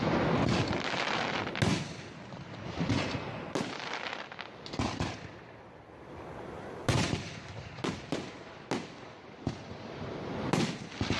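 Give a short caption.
Aerial fireworks shells bursting in a display.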